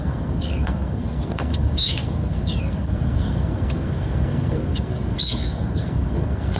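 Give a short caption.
Society finches (Bengalese finches) giving short, scattered chirping calls.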